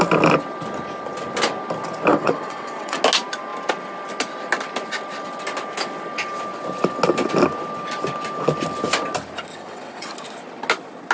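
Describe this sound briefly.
Plywood CNC frame parts being handled and fitted by hand: scattered knocks, taps and clicks of wooden panels and screws, with a few louder knocks among them.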